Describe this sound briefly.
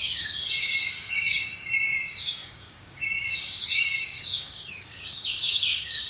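Songbirds singing: a dense, continuous chorus of quick falling chirps and trills, with a faint steady high note underneath.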